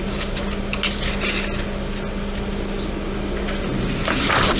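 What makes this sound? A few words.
paper page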